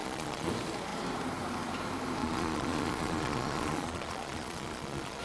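Heavy diesel engine running under a steady rushing noise; the engine's low hum stands out most clearly for a couple of seconds midway.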